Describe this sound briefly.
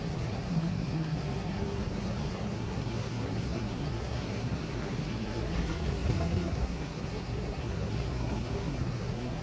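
Bus diesel engine running at cruising speed, heard from inside the cabin: a steady low drone with road and tyre noise.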